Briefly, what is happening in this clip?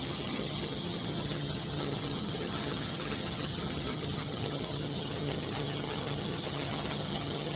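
A massed fireworks barrage: firecrackers and aerial shells going off without a break, the bangs running together into one steady, loud noise.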